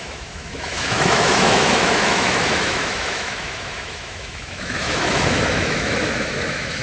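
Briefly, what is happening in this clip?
Small sea waves breaking and washing up a beach.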